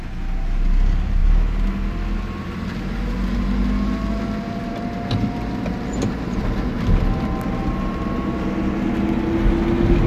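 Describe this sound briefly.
Car driving on a wet road, heard from inside the cabin: a steady low rumble of engine and tyres.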